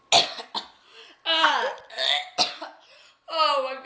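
A young woman coughing and gagging on a mouthful of dry ground cinnamon: sharp, harsh coughs, one about a third of a second in and another about two and a half seconds in, between strained vocal groans, one of which slides down in pitch.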